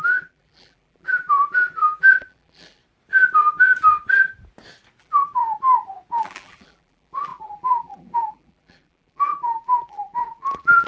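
A person whistling a tune in short phrases of four or five notes each, with brief pauses between phrases; the later phrases sit lower and fall in pitch.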